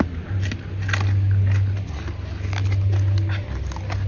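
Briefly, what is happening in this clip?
Young white-tailed deer fawn biting and chewing a raw carrot, with scattered crisp crunching clicks over a steady low rumble.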